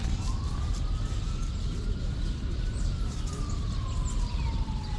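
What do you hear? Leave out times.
Emergency vehicle siren in a slow wail.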